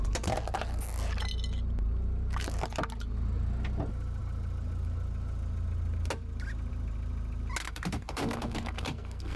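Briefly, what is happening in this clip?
A car's engine running low while its tyres roll over and crush objects one after another: repeated sharp cracks, crunches and snaps.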